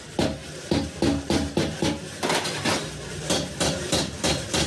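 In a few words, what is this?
hammer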